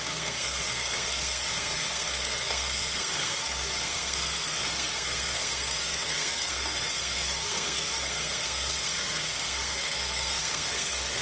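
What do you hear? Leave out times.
Motor-driven, 3D-printed circular knitting machine running steadily while it knits: a constant mechanical hum with a thin steady whine and a fluttering low rumble underneath.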